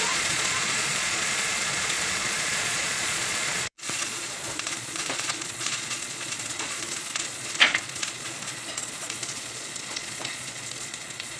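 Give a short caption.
Salmon steaks sizzling in a dry nonstick wok, frying in their own fat with no oil, with scattered small crackles.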